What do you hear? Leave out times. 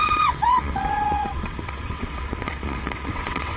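Fireworks heard from the air over wind noise on the microphone.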